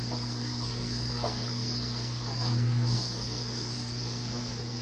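Steady low electrical hum under a constant high hiss, the noise floor of a recording microphone, with a brief louder swell of the hum about three seconds in.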